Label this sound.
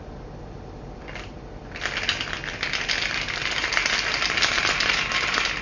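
cocktail shaker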